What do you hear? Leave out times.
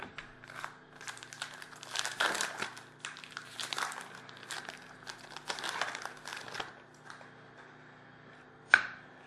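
Trading cards and foil card packs handled by hand.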